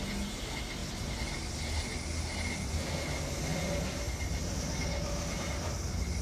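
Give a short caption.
Brake lathe running a slow finishing cut on a brake rotor: a steady mechanical hum and rumble with a faint high tone that comes and goes.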